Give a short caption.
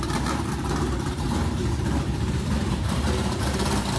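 A dirt late model race car's V8 engine, built by Wall-to-Wall Racing Engines, just fired up and idling.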